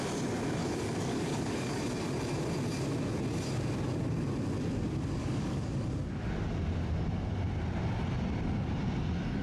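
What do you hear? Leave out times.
Boeing 757 jet engines spooling up to takeoff thrust.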